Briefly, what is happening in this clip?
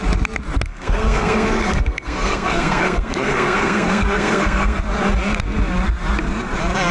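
Motocross bike engines revving hard and rising and falling in pitch as a pack of dirt bikes races together, heard from the rider's own helmet-mounted camera with a heavy low wind rumble and jolts.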